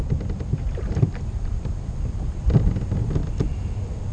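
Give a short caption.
Kayak on the water.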